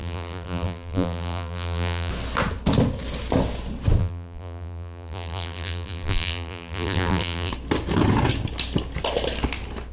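Handling and opening a parcel box: scattered knocks and clatter, with stretches of rustling packaging in between.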